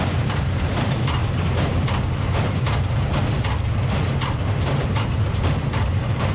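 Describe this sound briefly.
New Holland small square baler running while it picks up and bales a windrow of hay.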